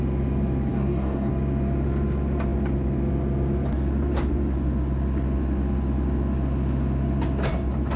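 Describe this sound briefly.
Diesel engine of a compact construction machine running steadily under work.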